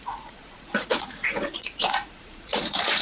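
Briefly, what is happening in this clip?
Hands kneading and squeezing slime: irregular wet squelches, clicks and small pops.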